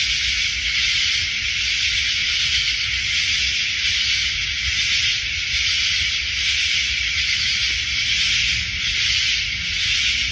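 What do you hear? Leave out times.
A steady high-pitched hiss with a faint low rumble beneath it, unchanging throughout.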